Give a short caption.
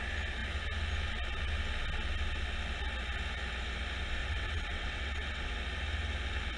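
A 2017 Jarcrac Dual forwarder's engine running steadily under load while its hydraulic crane loader swings and lifts a pulpwood log onto the load.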